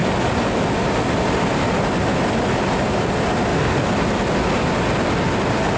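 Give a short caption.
Motorcycle ridden at road speed: steady wind rush on the action camera's microphone.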